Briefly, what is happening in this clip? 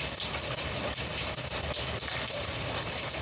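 Steady rain falling on a paved garden path and leafy plants, with many separate drops tapping sharply through an even wash of rain noise.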